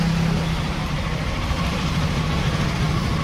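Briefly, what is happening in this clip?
Steady low mechanical hum, like a motor running, over a background hiss.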